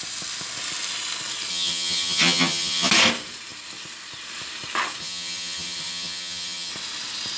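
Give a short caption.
A metal spoon clinking and scraping against a bowl as raw sausage meat, onion and egg are mixed.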